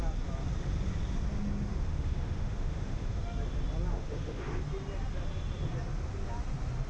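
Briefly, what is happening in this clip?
Steady low road and engine rumble of traffic heard from a moving vehicle.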